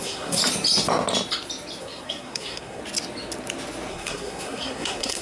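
Scattered small clicks and taps as hands work stainless steel wire and fittings into the end of a cotton rope perch. There is a brief vocal sound about half a second in.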